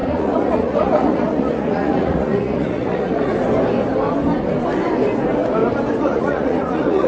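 Indistinct chatter of many shoppers' voices overlapping in a supermarket, steady throughout.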